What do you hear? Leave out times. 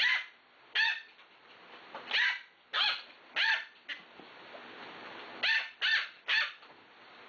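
Six-week-old Pembroke Welsh Corgi puppies barking in short, high yaps, about nineteen sharp barks, often two or three close together with short pauses between.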